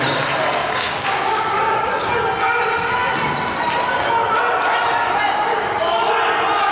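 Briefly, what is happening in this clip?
Basketball bouncing on a hardwood gym floor during play, with voices of players and spectators echoing in a large hall.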